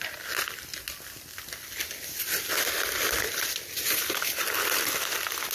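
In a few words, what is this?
leaf litter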